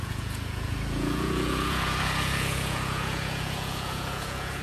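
A motor vehicle's engine running nearby as a steady low hum. It grows louder about a second in and then slowly fades, as if the vehicle is passing.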